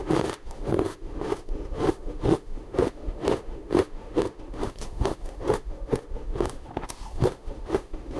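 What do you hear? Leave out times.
Close-miked crunching and chewing of frozen food chunks coated in green powder.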